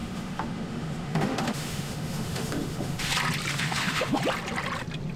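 Cooking oil pouring in a thick stream from a large square tin into an empty deep fryer, becoming louder about three seconds in, over a steady low hum. A few knocks come before the pour.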